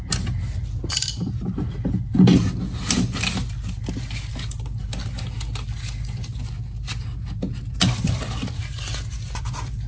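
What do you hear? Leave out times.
Scattered clicks, knocks and rustling from hand work on a car's bare inner door panel, as plastic trim clips are pulled out and the door speaker is unscrewed, over a low steady hum.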